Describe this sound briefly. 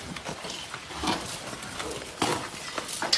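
A group of newly weaned piglets, 3 to 5 weeks old, grunting and moving about on a concrete floor.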